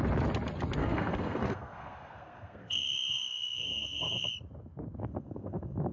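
Wind buffeting the microphone, then about three seconds in a single long, steady, high-pitched whistle lasting under two seconds, followed by choppy gusts of wind noise.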